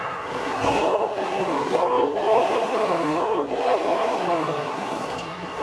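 Mercedes-AMG GT 63's 4-litre twin-turbo V8 just after start-up. About a second in it jumps in speed, then it is revved in several blips, the pitch rising sharply each time and falling back.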